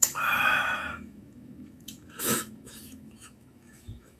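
A man lets out a loud, breathy exhale, the reaction to a shot of soju, then a shorter throaty burst about two seconds later, followed by faint chewing near the end.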